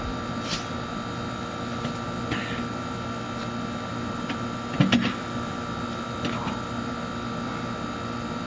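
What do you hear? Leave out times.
A few short scrapes and knocks from someone climbing out of a metal basement window well onto gravel.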